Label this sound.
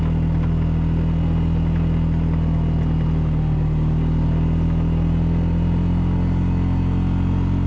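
ATV engine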